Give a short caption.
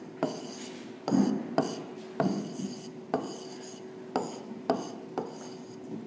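Stylus tapping and sliding on the glass face of an interactive touchscreen display during handwriting.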